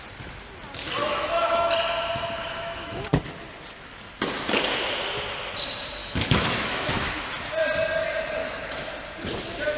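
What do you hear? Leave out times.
Indoor five-a-side football on a wooden sports-hall floor: the ball is kicked and bounces in a string of sharp thuds, and players shout now and then, all echoing in the large hall.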